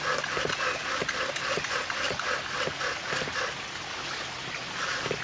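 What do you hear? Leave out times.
Bow drill at work: a wooden spindle grinding in a wooden fireboard with each quick back-and-forth stroke of the bow, in an even, steady rhythm.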